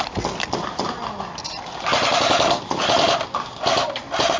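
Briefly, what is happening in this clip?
Airsoft electric guns firing several short full-auto bursts, each a rapid, even rattle of shots.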